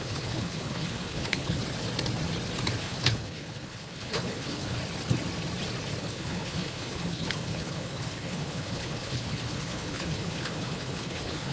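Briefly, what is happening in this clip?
Tap water running steadily from a faucet spray head into a plastic tub, a constant hiss, over a steady low machine hum.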